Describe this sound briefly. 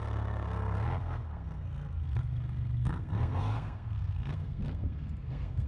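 Polaris Scrambler 1000 ATV engine through a new RJWC Krossflow dual exhaust.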